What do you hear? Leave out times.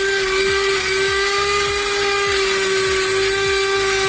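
Small electric mini grinder running steadily, its blade grinding hard garlic crackers.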